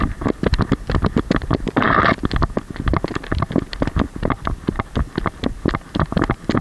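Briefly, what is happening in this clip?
Rapid, irregular knocks and thuds from a GoPro Fetch harness on a running Weimaraner, as its footfalls jolt the camera.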